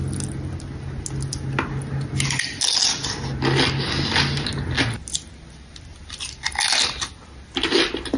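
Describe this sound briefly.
Close-miked eating: loud, sharp crunches of red tortilla chips loaded with burrito-bowl toppings being bitten, with chewing between bites.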